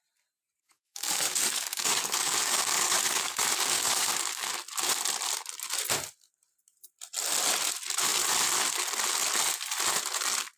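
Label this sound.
plastic bag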